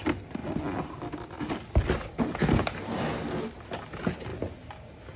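Boxed toys being shuffled and lifted out of a large cardboard shipping box: cardboard rustling, with a few dull knocks of boxes against cardboard, the loudest about two and a half seconds in.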